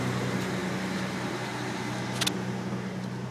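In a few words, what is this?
truck engine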